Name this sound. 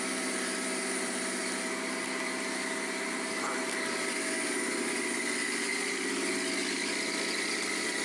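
boat lift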